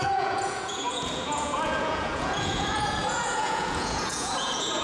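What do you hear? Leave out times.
Basketball game in a sports hall: a ball bounces on the hardwood floor among the echoing shouts and calls of players and spectators.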